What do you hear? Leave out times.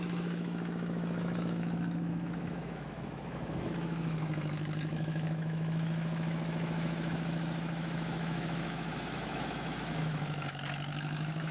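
John Deere tractor engine running steadily, its note dipping briefly several times as it takes load while driving onto the pool.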